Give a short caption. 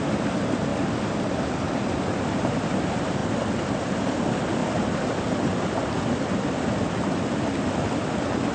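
Swollen river in flood, its fast muddy water rushing steadily.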